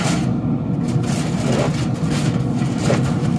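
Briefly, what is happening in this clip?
Aluminium foil crinkling in irregular rustles as it is peeled back off a pan of brisket, over a steady low mechanical hum.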